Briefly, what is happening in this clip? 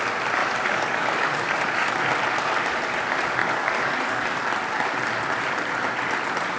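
Audience applauding steadily in a theatre hall.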